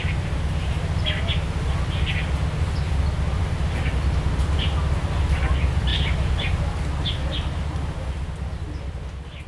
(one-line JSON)
{"title": "山豬溝, Hsiao Liouciou Island - In the woods and caves", "date": "2014-11-01 11:58:00", "description": "Tourists, Sound of the waves, Birds singing, In the woods and caves\nZoom H2n MS +XY", "latitude": "22.34", "longitude": "120.36", "altitude": "10", "timezone": "Asia/Taipei"}